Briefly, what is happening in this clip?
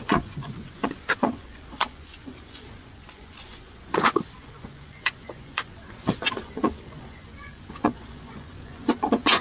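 Small wooden frame handled on a metal table-saw top: scattered knocks and clicks of wood.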